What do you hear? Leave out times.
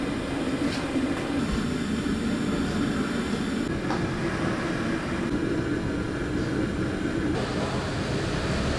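Commercial stainless-steel steam cabinet running at full steam.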